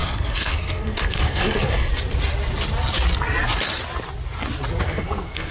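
Camping gear being handled by hand: rustling and light knocks with several small metallic clinks, the loudest and sharpest clink about three and a half seconds in.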